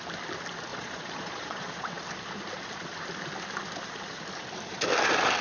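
Steady running water at a trout pond, with a louder burst of noise near the end.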